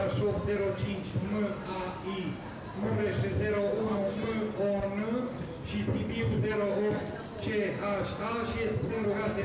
Inside the small airport Târgu Mureș at the check in. The sounds of a crowded hall filled with people standing in a queue and waiting to check in their luggage. In the end an amplified anouncement.
International city scapes - topographic field recordings and social ambiences